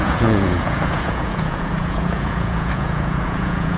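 Street traffic: a motor vehicle running close by, over a steady low rumble of city road noise.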